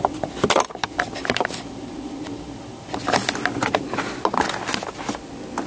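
Handling noise: scattered sharp clicks, knocks and rubbing as hands grip and tug at the plastic gear knob of an automatic shifter and move the camera about, with a quieter pause about two seconds in.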